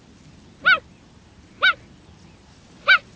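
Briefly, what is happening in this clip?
Cheetah chirping.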